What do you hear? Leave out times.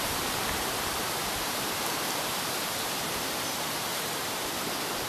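Steady, even hiss with no distinct sounds: microphone noise and faint outdoor background. The distant chamois walking on the snow is not heard.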